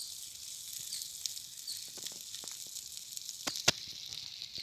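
Oil sizzling steadily in a flat pan over a wood fire as spiced egg pieces on skewers fry, with scattered small crackles and one sharp pop about four seconds in.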